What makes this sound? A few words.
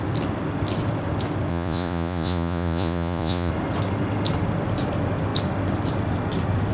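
footsteps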